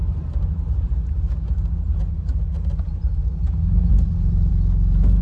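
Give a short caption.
Car engine heard from inside the cabin, its pitch rising and falling as the car speeds up and slows.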